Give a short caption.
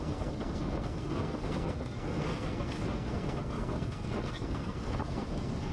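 Mahindra CJ3B jeep driving, heard from the open-top cabin: steady engine and road noise with frequent small rattles and knocks.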